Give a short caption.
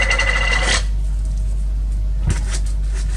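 A plastic spice container being handled: a few sharp knocks.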